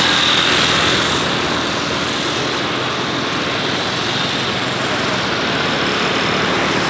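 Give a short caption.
Steady outdoor engine and traffic noise, a continuous rumble that swells and eases a little.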